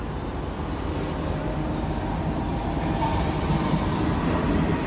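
Steady rumble of city traffic heard from high above the street, with no clear single vehicle standing out; it grows a little louder about three seconds in.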